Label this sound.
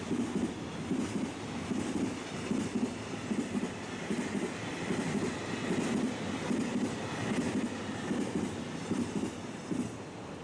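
freight train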